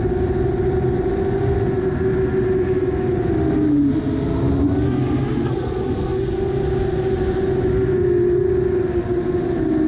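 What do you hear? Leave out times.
A 7-inch FPV quadcopter's four EMAX ECO 2807 brushless motors and propellers buzzing in flight.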